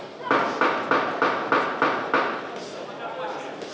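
Boxing ring bell struck seven times in quick succession, about three strikes a second, each strike ringing briefly, over a murmur of voices in a hall.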